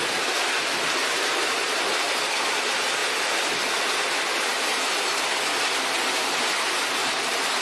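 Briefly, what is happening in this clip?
Heavy rain and strong wind in a storm: a steady, dense rushing hiss of rain pouring onto pavement.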